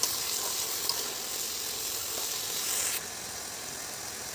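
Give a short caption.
Shredded potatoes and sliced onions sizzling in oil in a kadai, with a metal spatula scraping and clicking against the pan as they are stirred.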